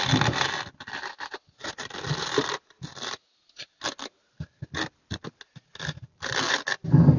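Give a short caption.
Irregular scraping and rubbing: handling noise from an inspection camera and its scope cable being worked into a furnace heat exchanger.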